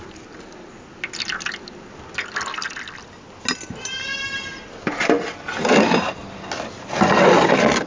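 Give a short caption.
Liquid being poured and filling a vessel, the pitch rising as it fills, among scattered clinks and knocks.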